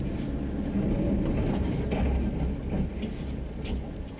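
Low, steady rumble of a Chevy Colorado pickup creeping forward in four-low, heard from inside the cab while it pushes its front snow plow, with a few brief sharp clicks along the way.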